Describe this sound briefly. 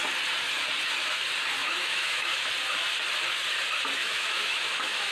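Thick spiced masala sizzling as it fries in oil in a pot, with a utensil stirring it and knocking against the pot now and then.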